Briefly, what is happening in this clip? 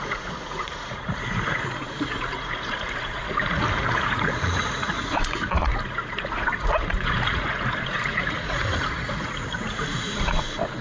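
Underwater sound on a scuba dive.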